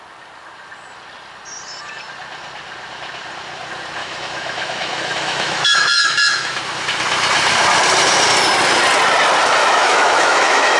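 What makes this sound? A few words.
train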